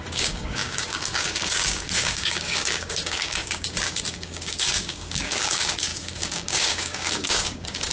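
Plastic wrapping from football trading card packs being torn open and crumpled by hand: irregular crinkling and crackling, with a few louder crackles around five and seven seconds in.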